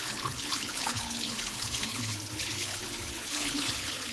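Kitchen tap running into a stainless steel sink, the stream splashing over a gutted carp being rinsed by hand.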